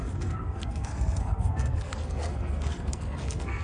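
Irregular crunching of footsteps on loose wood chips, over a steady low rumble of wind on the microphone.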